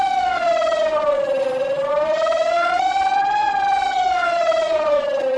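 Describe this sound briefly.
Civil defense early-warning siren wailing loudly.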